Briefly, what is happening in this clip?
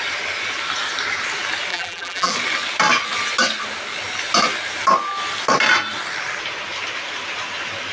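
Egg and vegetable stir-fry sizzling steadily in a stainless steel wok.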